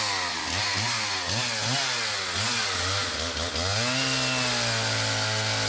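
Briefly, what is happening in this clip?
Stihl MS 660 two-stroke chainsaw running.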